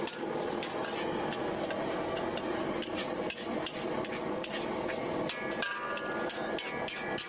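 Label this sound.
wok spatula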